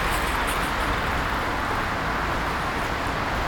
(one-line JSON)
{"title": "Ascolto il tuo cuore, città, I listen to your heart, city, Chapter LXIV - Shopping Saturday afternoon in the time of COVID19 Soundwalk", "date": "2020-05-02 17:19:00", "description": "\"Shopping on Saturday afternoon in the time of COVID19\" Soundwalk\nChapter LXIV of Ascolto il tuo cuore, città, I listen to your heart, city\nSaturday May 2nd 2020. Shopping in district of San Salvario, Turin, fifty three days after emergency disposition due to the epidemic of COVID19.\nStart at 5:19 p.m., end at h. 6:03 p.m. duration of recording 44’20”\nThe entire path is associated with a synchronized GPS track recorded in the (kml, gpx, kmz) files downloadable here:", "latitude": "45.06", "longitude": "7.68", "altitude": "245", "timezone": "Europe/Rome"}